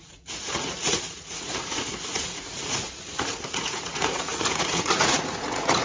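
Plastic takeout bag rustling and crinkling as it is handled, with small irregular knocks and clicks of things being moved in and out of it.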